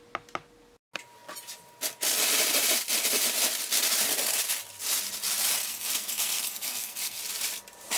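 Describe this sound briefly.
Plastic oven bag crinkling and rustling in rapid irregular bursts as it is opened and pulled away from freshly baked loaves.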